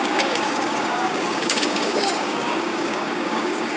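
Outdoor ambience: a steady background hum with bird calls, and a few sharp clicks, the loudest about two seconds in.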